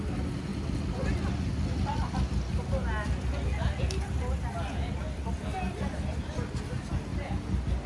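Night street ambience: a steady low rumble of city traffic, with passers-by talking in snatches over it.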